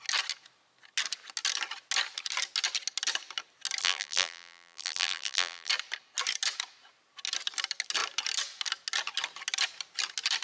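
A pair of rattling antlers clashing and grinding together in quick runs of clacking, with short pauses between the sequences. The rattling imitates two bucks sparring, to draw in a buck.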